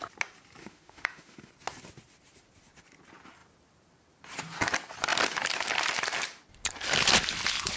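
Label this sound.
chip bag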